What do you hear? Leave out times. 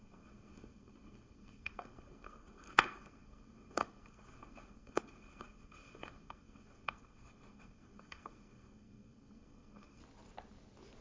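Hands working inside a Shoei Neotec 2 motorcycle helmet while fitting an intercom headset: rustling of the padding and plastic parts, with scattered clicks.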